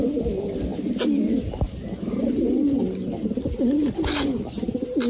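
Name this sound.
pigeon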